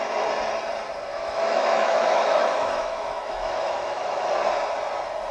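Pulling tractor's engine running flat out under load, a loud steady noise with little low end that swells about one and a half seconds in.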